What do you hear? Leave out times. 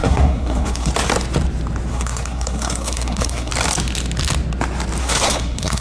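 Foil-wrapped trading-card packs crinkling as hands pull them from a cardboard hobby box and stack them on the table, with the box's cardboard flap rustling. Irregular crinkles and small taps run on without a break.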